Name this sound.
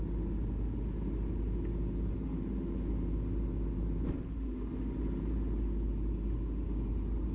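excavator engine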